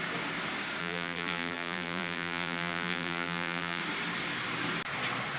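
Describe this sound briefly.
Electric model trains running on their tracks: a steady whir of small locomotive motors mixed with wheels rattling over the rails.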